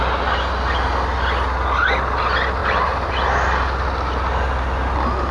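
Battery-powered radio-controlled trucks driving through snow, motors whirring, with a few short rising whines as the throttle is worked, over a steady low rumble.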